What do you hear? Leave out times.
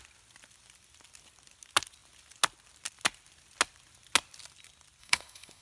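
A carving axe hewing a split green-wood spoon blank against a chopping stump.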